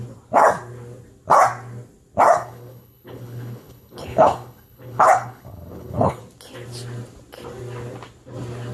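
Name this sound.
dog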